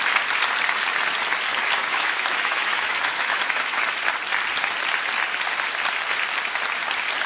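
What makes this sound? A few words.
audience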